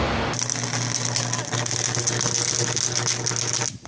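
Electrical arcing on a power line: a fast, dense crackle of sparks over a steady low buzz, starting about half a second in and cutting off suddenly at the end.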